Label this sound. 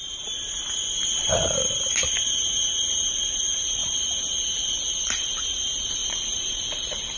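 insects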